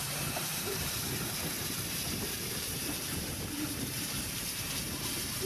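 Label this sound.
steam locomotive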